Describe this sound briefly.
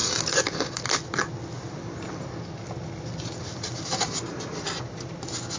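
Cardstock being handled and rubbed down by hand: quiet rustling and scraping of paper, broken by scattered light taps and clicks at uneven intervals.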